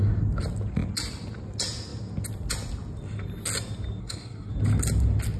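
Someone eating fish curry and rice by hand: an irregular run of short, sharp wet clicks and smacks, about a dozen over the few seconds, over a faint low hum.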